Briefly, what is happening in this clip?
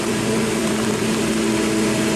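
Claas Jaguar 965 forage harvester running under load as it chops maize, a steady engine drone mixed with a tractor running alongside.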